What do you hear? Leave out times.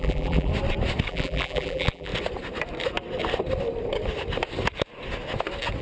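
Rubbing and knocking on a body-worn camera strapped at a unicycle rider's crotch, with irregular clacks of hockey sticks and distant shouts echoing in a sports hall.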